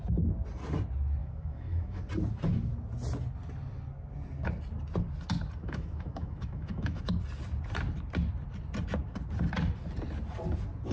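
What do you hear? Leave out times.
Clunks, knocks and small clicks of a chainsaw and its wrap handle being handled and fitted, hard parts and hand tools bumping on a plastic truck bed liner.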